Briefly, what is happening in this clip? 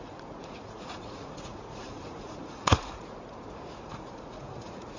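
A small shovel digging and scraping packed snow to free a bicycle's front wheel stuck in deep snow: irregular scrapes, crunches and knocks.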